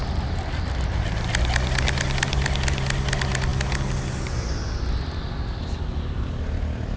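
A motor vehicle passing by, a steady low hum with a hiss that slides down in pitch as it goes. A run of rapid faint clicks sounds about one to three seconds in.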